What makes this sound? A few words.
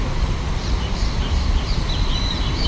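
bird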